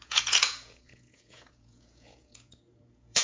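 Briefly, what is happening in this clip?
Function check of an unloaded Gen 3 Glock 22C pistol: a few light handling clicks.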